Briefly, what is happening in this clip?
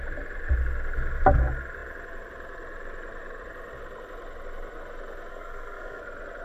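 Steady engine-like drone heard underwater.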